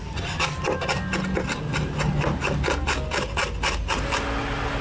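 Knife blade chopping rapidly on a bamboo cutting board, mincing, about four sharp chops a second. The chopping stops shortly before the end, and a steady hiss follows.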